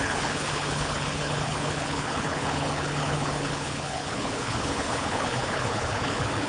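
Steady distant road-traffic noise with a low engine hum that drops a little in pitch after about four seconds.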